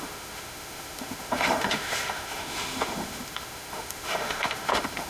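An Ethernet cable's threaded connector and its cable being handled and fitted together: soft rubbing and rustling with a few small clicks, the sharpest about four and a half seconds in.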